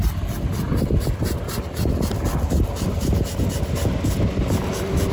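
Hand fish scaler scraping along a lingcod's skin in quick, repeated short strokes, over a steady low rumble.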